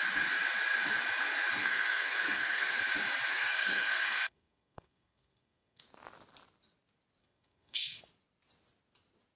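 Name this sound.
hiss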